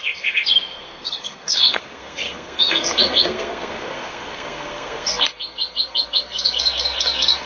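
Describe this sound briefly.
European goldfinches calling: short high chirps here and there.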